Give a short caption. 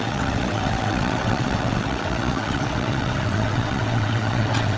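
Diesel engines of a mini excavator and dump trucks running.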